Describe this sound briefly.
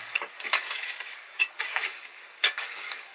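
Long iron rod poked and scraped around inside a clay pit oven, giving irregular knocks and clicks.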